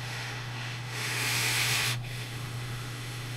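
A faint rushing hiss lasting about two seconds. It swells in its second half and cuts off suddenly, over a steady low electrical hum.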